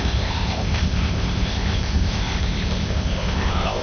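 A steady low hum runs throughout, a few even pitched tones like electrical hum on the audio feed. Faint distant voices from the crowd and the field sound over it.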